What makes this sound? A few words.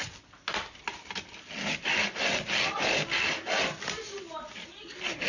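carving saw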